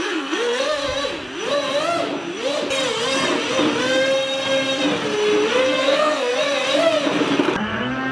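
Electric motor and propeller of a small RC airboat revving up and down with the throttle, its whine rising and falling over and over. Around the middle it holds one speed for a moment.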